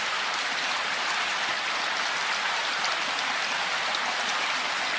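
A steady, even hiss with faint scattered ticks.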